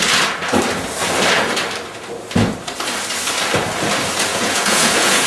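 Packing paper rustling and a cardboard carton being handled as a paper-wrapped picture is lowered into it, with a few light knocks and one dull thump about two and a half seconds in.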